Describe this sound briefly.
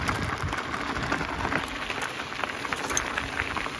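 Mountain bike tyres rolling over a loose gravel road, a steady crackle of small stones. Wind rumbles on the action camera's microphone underneath.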